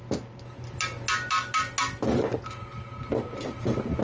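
Ceiling fan motor's rotor being spun by hand, with a dozen irregular metallic clicks and knocks, some ringing briefly, over a steady low hum.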